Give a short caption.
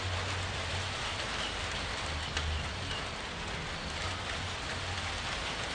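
Steady rain falling, an even hiss of drops.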